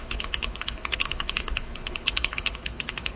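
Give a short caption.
Fast, continuous typing on a DZ60 60% mechanical keyboard with lubed and filmed JWick Red linear switches, PBT doubleshot Cherry-profile keycaps and a polycarbonate plate in a foam-filled aluminium case: a dense run of keystrokes.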